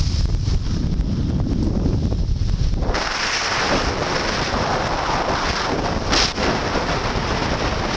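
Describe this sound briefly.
Wind rushing over the microphone of a moving skier, mixed with the hiss of skis sliding on groomed snow.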